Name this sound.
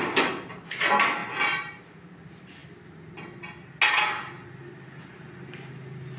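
tile cutter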